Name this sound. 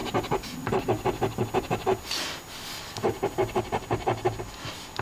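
scratch ticket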